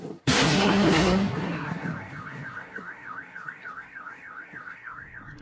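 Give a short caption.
Electrical arcing on a power line: sharp crackling pops.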